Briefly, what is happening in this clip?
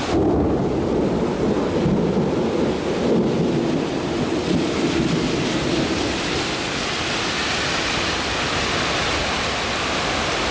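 Thunderstorm: rain falls steadily throughout.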